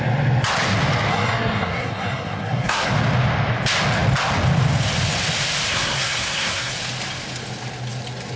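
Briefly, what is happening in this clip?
Gunfire and blasts in urban fighting.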